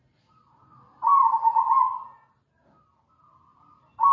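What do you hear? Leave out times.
Zebra dove (perkutut) singing.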